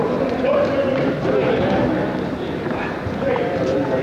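Indistinct voices of people around a wrestling mat, with a few light thuds of wrestlers' feet on the mat.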